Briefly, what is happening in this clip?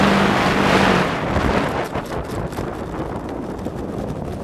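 Wind rushing over a radio-controlled P-51 model plane's onboard camera as it flies in low, with a steady motor hum underneath.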